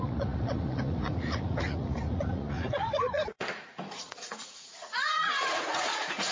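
Steady road and engine rumble inside a moving car, with a person's voice wavering up and down over it. After a sudden cut about three and a half seconds in, loud excited voices shout in a tiled hallway.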